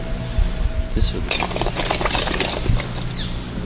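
A cluster of light clicks and clinks, from about a second in to near three seconds, as a weld mold and copper ground wire are handled against the top of a copper ground rod. A low steady hum runs underneath.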